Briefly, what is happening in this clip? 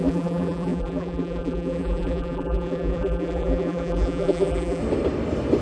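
Metro trains running past on an open-air track, a steady rumble of wheels on rail.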